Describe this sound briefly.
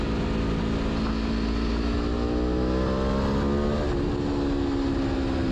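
Aprilia Tuono V4 Factory's V4 engine under way, its pitch climbing under throttle and dropping sharply several times as the rider shifts or rolls off, with steady wind rush underneath.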